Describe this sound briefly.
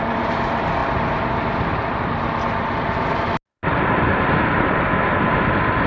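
Steady road and engine noise inside the cab of a Ford Econoline E-250 van driving at highway speed.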